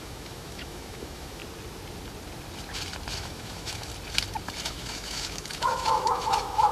Soundscapes > Nature
Night-time Sounds
Sounds that can be heard are: tawny owl, red fox and dog, all in the distance. There are some sounds of an animal moving and making a squeaking sound that are closer. Though I am not certain, I think these may be a rabbit. There are many wild rabbits in the area. This was an unattended recording with the Zoom H1e and Earsight stereo pair of mics being left overnight in a hawthorn tree. The time is approximately 01:00 in the morning. Recorded in East Sussex, UK.
nature, owl, night, night-time, field-recording, nighttime, fox